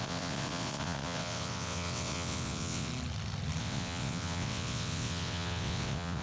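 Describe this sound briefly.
Several demolition derby cars' engines running and revving at once, many overlapping engine notes rising and falling, loud and continuous, with a few brief knocks from the cars hitting.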